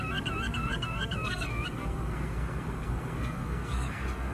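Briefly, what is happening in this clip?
Black-tailed godwit calling.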